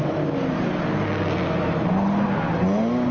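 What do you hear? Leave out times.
Several racing cars' engines passing through a corner at full race pace, their notes overlapping and repeatedly rising and falling as they brake, change gear and accelerate away.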